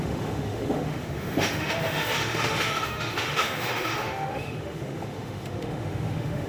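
Steady hum of a Honda Civic's engine running under the open bonnet. From about one to four seconds in there is a burst of scraping and rattling, as a flat screwdriver works at the plastic intake air temperature sensor and its connector on the air filter box. A single sharp click comes near the end.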